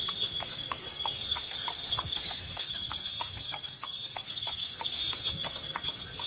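Outdoor ambience: a steady, high-pitched insect chorus with a regular clopping tick about three times a second running through it.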